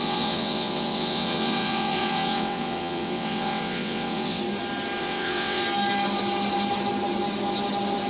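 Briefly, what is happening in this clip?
ATC CNC router's spindle milling a wooden board: a steady machine whine made of several held tones over a constant hiss, shifting slightly a couple of times as the cut moves.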